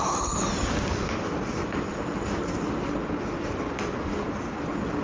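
Chalk writing on a blackboard: a faint scratching, with a few light taps of the chalk on the board.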